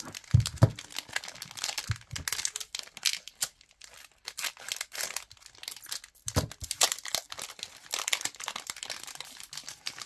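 Trading-card booster pack wrapper being worked open by hand: irregular crinkling and crackling of the plastic wrapper as it is torn, with a couple of dull thumps about half a second in.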